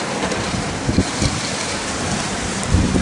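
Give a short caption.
Wind buffeting the microphone in irregular low gusts.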